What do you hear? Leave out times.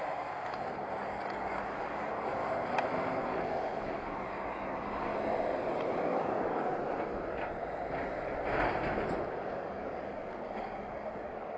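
Riding a road bike on an asphalt path: wind rushing over the microphone and tyres rolling.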